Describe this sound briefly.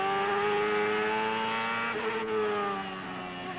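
Champ car's turbocharged V8 racing engine running at high revs; its pitch climbs slowly.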